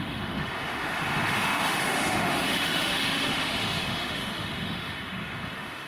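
Airbus A320's IAE V2500 turbofan engines climbing away after takeoff, heard from the ground as a steady jet roar. It swells about two seconds in, then slowly fades.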